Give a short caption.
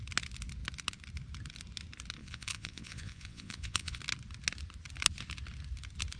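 Small wood campfire crackling, with frequent irregular pops and snaps over a steady low rumble.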